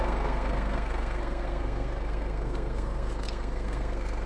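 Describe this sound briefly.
Diesel tractor engine idling steadily.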